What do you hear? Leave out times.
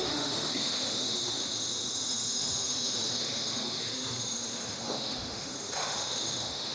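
Crickets chirping in a steady high chorus throughout, with a few thuds of bare feet on the wooden stage floor.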